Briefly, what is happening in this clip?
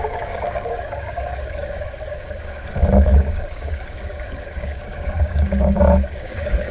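A swimmer's strokes heard underwater in a pool: muffled rushing and gurgling water with irregular low surges as the arms and kicks churn past.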